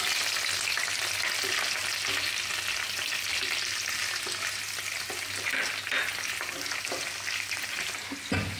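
Chopped onion sizzling as it fries in hot ghee in a frying pan, stirred with a wooden spatula that scrapes the pan now and then. The sizzle is strongest as the onion goes in and eases off gradually.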